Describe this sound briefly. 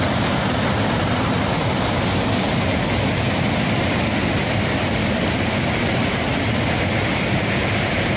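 Steady rush of water pouring down a tiered waterfall.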